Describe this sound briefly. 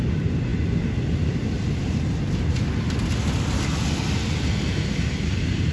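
A Florida East Coast freight train passing.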